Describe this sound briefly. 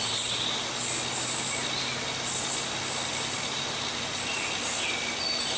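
Outdoor nature ambience: insects trill steadily in a very high pitch, broken into short pulses.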